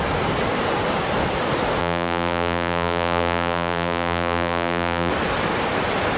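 Low surf breaking and washing up a sandy beach: a steady, even rush of water with no separate wave crashes standing out.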